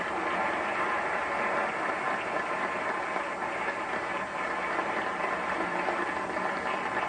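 Choir singing, a sustained sound full of held chords that carries on through the whole stretch without breaks.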